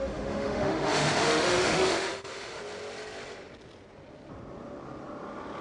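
Veritas RS III's BMW V8 accelerating, its note rising in pitch and swelling to its loudest with a rushing noise about a second in. It then drops abruptly to a quieter, steady drone.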